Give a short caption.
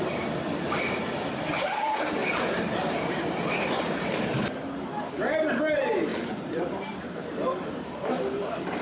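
R/C monster trucks racing over a concrete track: a steady high motor and gear whine with tyre and suspension rush.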